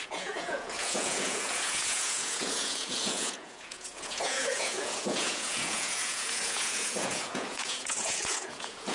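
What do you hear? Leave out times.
Many people making everyday library noises together as a conducted piece.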